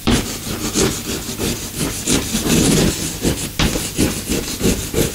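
Chalk writing on a blackboard: faint scratching strokes of cursive handwriting, with a sharp tap near the start and another just before three and a half seconds in.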